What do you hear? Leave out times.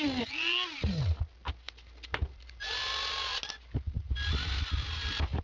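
Rotary tool (Dremel) cutting into the plastic case of a glow plug controller module.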